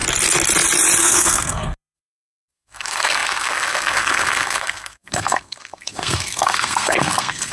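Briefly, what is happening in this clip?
A run of short clips joined by abrupt cuts.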